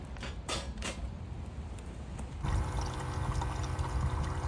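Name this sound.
water dispenser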